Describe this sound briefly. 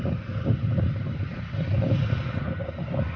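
Offshore helicopter's engines and rotors running as it taxis, a steady drone under rough noise that rises and falls, with wind buffeting the microphone.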